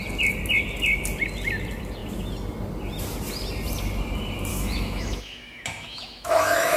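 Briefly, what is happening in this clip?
Silicone spatula stirring and scraping a thick cream cheese mixture around a glass bowl: soft scraping.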